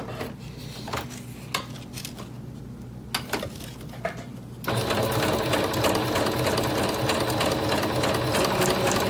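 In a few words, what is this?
sewing machine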